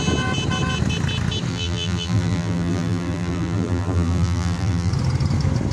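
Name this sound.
tractor convoy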